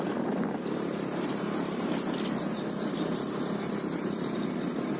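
Motorcycle engine running at a steady pace while riding, mixed with wind and road noise.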